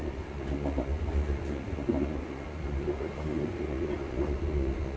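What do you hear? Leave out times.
Inside a ScotRail Class 334 electric multiple unit running along the line.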